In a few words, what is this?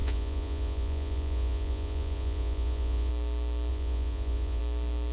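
mains hum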